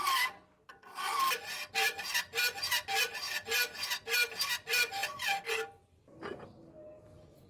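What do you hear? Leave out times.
Flat hand file rasping back and forth across the steel jaw of a rusty old Soviet screw wrench held in a bench vise.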